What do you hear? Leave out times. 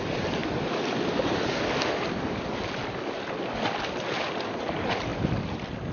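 Ocean surf washing in the shallows, with wind buffeting the microphone in uneven gusts.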